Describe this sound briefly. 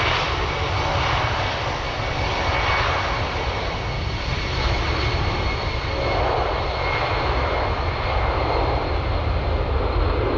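A Canadair CC-144 Challenger's jet engines whining on landing.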